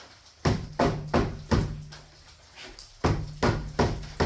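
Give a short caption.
Hammer blows on a wooden framing header overhead.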